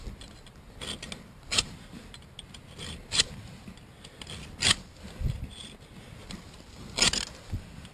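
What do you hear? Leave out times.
Hand saw rasping through a whitetail buck's antler in uneven, stop-and-start strokes, with a few sharper knocks.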